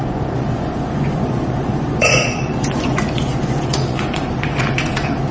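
A single sharp clink with a short ring about halfway through, then a run of small clicks and ticks as the cap of a vanilla extract bottle is worked, over a steady low hum.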